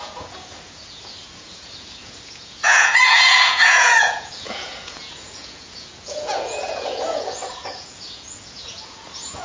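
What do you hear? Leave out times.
A rooster crowing.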